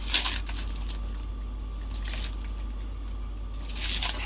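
Clear plastic wrap on a new scooter windshield crinkling and rustling as it is handled, a few short rustles near the start and more about four seconds in, over a steady low hum.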